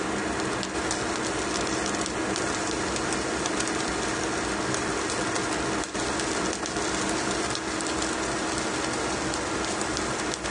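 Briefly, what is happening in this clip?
Salmon fillet sizzling as it grills: a steady hiss speckled with small crackling pops, over a steady low hum.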